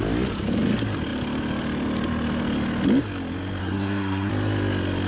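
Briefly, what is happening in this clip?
2019 Husqvarna TE 300i two-stroke enduro motorcycle engine under way, revving up and down over and over as the throttle is worked, with a few sharp knocks from the bike.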